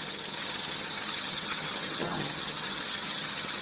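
Brown trout frying in butter in a pan: a steady sizzle, with a faint knock a little after two seconds in.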